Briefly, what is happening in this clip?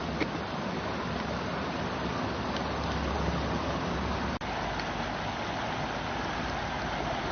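Steady rush of stream water pouring over a small concrete weir, with a few faint clicks.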